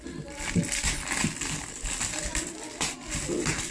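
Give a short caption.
A shiny gift bag crinkling and rustling as hands handle and open it, a run of irregular sharp crackles.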